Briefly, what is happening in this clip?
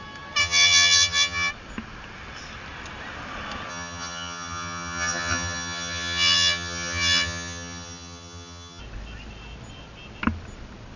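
Vehicle horns tooting in quick series of short blasts.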